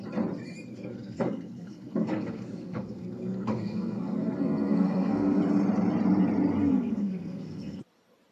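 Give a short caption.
Front-loader garbage truck at the curb: a few clanks as the emptied cart is set down and the lift arm is stowed.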